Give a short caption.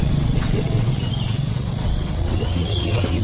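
Outdoor ambience.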